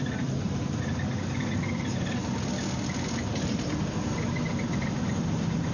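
Steady low rumble inside the passenger cabin of a BKM 321 trolleybus.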